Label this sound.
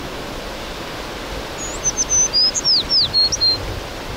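bird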